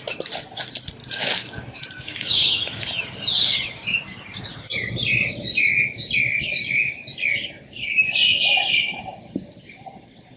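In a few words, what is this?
bread knife, birds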